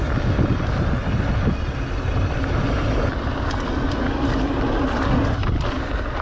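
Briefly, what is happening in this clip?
Mountain bike rolling down a dirt trail: wind buffets the microphone and the bike rattles over rough ground.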